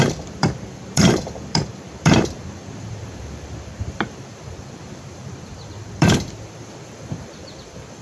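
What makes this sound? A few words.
hammering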